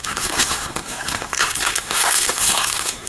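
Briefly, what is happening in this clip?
Plastic and cardboard packaging of a trading card box crinkling and tearing as the box is opened by hand.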